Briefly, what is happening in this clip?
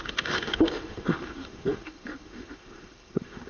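Footsteps crunching on a sandy, gravelly dirt road.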